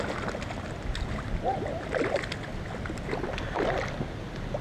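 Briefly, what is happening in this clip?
A hooked trout splashing at the surface of the pond in short, irregular bursts as it is reeled in.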